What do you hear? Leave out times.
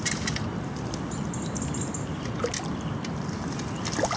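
Water splashing and sloshing in short bursts as a small chub is played to the bank on a rod and line, over the steady flow of the river.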